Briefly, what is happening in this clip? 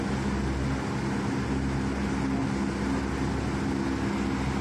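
Large wind machine fan running steadily: an even rush of air over a low hum with several steady tones.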